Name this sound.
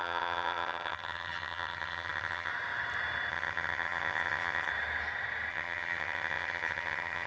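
train horn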